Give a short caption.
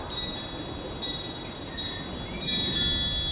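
Wind chimes ringing at irregular moments, with high, overlapping tones over a low rumble.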